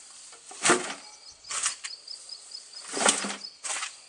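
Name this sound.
impacts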